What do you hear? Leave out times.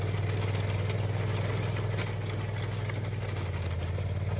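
Side-by-side UTV engine idling.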